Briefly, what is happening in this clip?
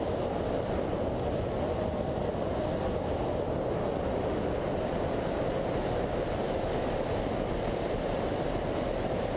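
Steady rush of wind on a microphone mounted on a hang glider's wing in flight: a loud, even noise that never lets up.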